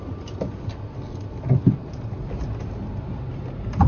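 Inside a car's cabin while it drives slowly over a rough, snowy forest road: a steady low rumble, with a few thumps as the vehicle jolts over bumps, a quick pair about two seconds in and another near the end.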